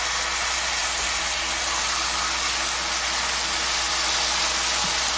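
Syrup sizzling with a steady hiss on a hot, thin frying pan of roasted nuts and small anchovies; the burner has just been turned off, so the pan is on its remaining heat.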